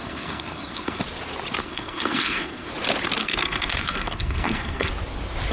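A lightweight folding camp chair being assembled: the nylon seat fabric rustles and swishes while the pole frame clicks and knocks as it is fitted into the seat, with a run of sharp clicks in the middle and two knocks near the end.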